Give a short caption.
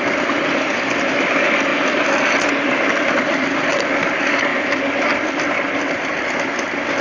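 TT-scale model train running along its track, heard from a camera riding on the train: a steady mechanical whirring of motor and wheels on rail, with a few short sharp clicks along the way.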